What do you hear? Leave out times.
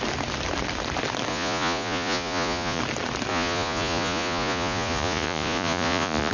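Steady rain falling on trees and grass, an even hiss with many separate drop hits.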